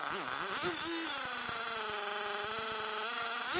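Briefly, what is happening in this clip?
A .18 single-cylinder two-stroke nitro glow engine for an RC car, running.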